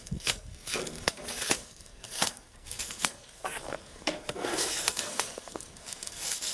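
Clear plastic stretch wrap being pulled, torn and crumpled by hand, crinkling in irregular bursts.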